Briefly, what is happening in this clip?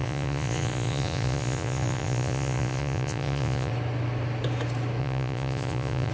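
D2 steel knife blade, clamped in a DMT aligner guide, drawn across a bench stone in light scraping strokes to deburr the edge, with small clicks of the clamp being handled. A steady low hum runs underneath and is the loudest sound.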